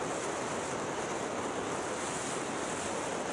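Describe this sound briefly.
Steady rushing noise of a downhill ski run: alpine skis sliding over the snow, with wind blowing over the microphone at speed.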